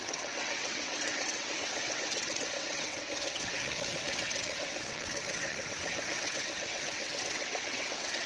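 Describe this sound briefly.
A 5-inch gauge model Class 37 locomotive running along a miniature railway track, with a steady mechanical running noise and a constant rapid clatter from the wheels and track.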